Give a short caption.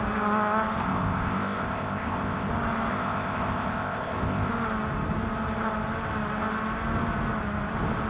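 Quadcopter drone's motors and propellers buzzing steadily, their pitch wavering up and down as the drone manoeuvres.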